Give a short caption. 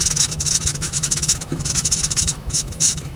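Marker tip rubbing across paper in repeated back-and-forth colouring strokes, a soft scratchy hiss that stops briefly now and then, over a steady low hum.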